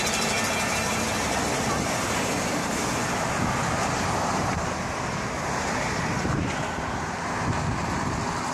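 Steady noise of highway traffic, cars and trucks passing.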